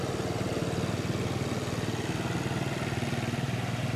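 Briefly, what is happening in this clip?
A motor engine running, like a passing motorbike.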